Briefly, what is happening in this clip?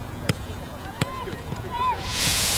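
Football ground ambience: faint distant shouts over a low rumble.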